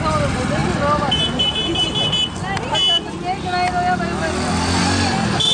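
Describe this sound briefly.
Busy outdoor ambience: background voices chattering over a steady rumble of traffic.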